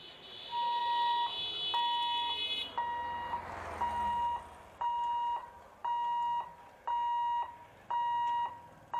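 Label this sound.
level crossing alarm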